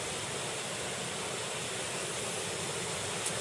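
Waterfall pouring into a pool: a steady rushing roar of falling water.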